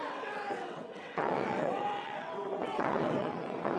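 Wrestling crowd shouting over a ring, with sudden heavy thuds of bodies slamming onto the ring mat, one about one and a half seconds in and another near the end.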